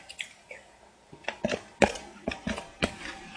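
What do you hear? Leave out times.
Wooden chopsticks clicking against a plastic bowl in quick, uneven taps as food is shoveled from the bowl into the mouth, with chewing between the taps.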